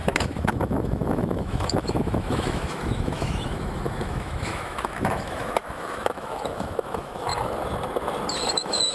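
Skateboard wheels rolling on concrete, a steady rumble broken by sharp clacks of the board popping and landing. A high, steady whine comes in near the end.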